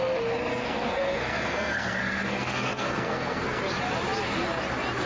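Voices of a crowd talking over a steady low rumble.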